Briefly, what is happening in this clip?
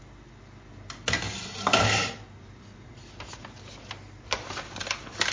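A glass pot lid being lifted off and handled.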